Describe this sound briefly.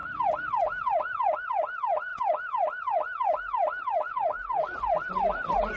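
Emergency vehicle siren.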